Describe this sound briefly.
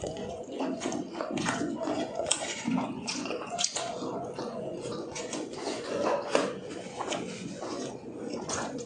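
Close-up eating sounds of two people eating fried chicken.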